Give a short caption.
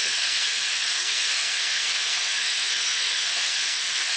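Waterfall: a thin curtain of water falling down a rock face, a steady rushing hiss.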